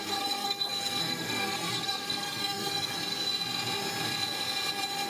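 CNC-6090 router spindle whining steadily while its cutter mills wet sandstone under a coolant spray, with a rough cutting noise beneath the whine.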